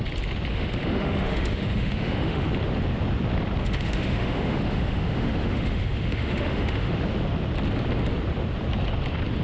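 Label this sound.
wind noise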